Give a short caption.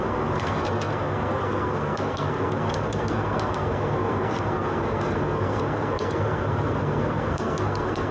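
Scattered sharp little clicks and taps of hard plastic being handled, a small toy washing machine turned over in the hands, over a steady low hum and hiss.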